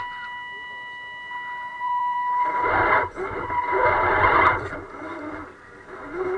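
Radio-controlled rock crawler's electric motor and gear drivetrain, heard close up from a camera mounted on the truck: a steady high whine, with the drivetrain running in several short bursts as it climbs.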